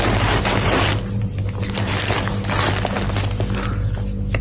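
A bag crinkling and rustling as it is handled, busiest in the first second and then softer, scattered crackles.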